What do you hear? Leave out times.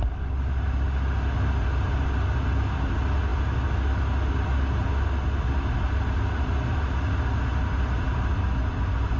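A vehicle driving, making a steady low rumble of engine and road noise.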